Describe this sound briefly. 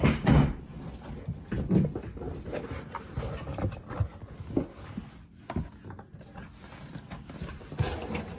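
Cardboard pizza box and camera being handled close to the microphone.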